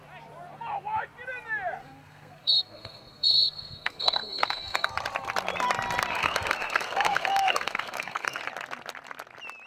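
A referee's whistle blows two short blasts and then one longer blast, the signal that the match is over. Spectators then clap and cheer.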